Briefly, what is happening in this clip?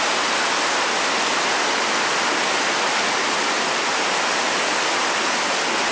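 Whitewater rapid and falls: the steady, loud rush of a river pouring over and through rocks.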